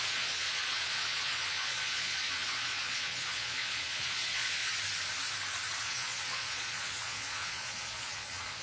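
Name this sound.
frying food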